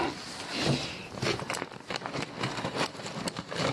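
Rustling and crinkling of nylon tent bags and a woven plastic tarp bag as hands rummage through stored camping gear, with irregular crackles and scrapes.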